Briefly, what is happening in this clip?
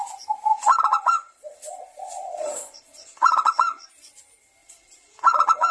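Perkutut Bangkok zebra dove (Geopelia striata) singing continuously.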